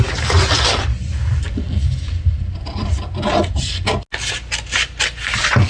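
Scissors cutting a paper pattern while the paper is handled on the table: quiet rustling and sliding of paper with scattered light clicks from the blades.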